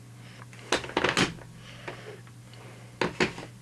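A few short, sharp clicks and knocks, about four in two pairs, from autographed hockey pucks being handled and put away on a desk.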